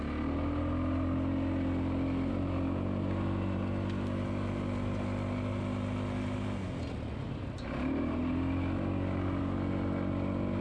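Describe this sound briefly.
ATV engine running hard on a trail ride, heard up close from the onboard camera. The throttle opens and eases off several times.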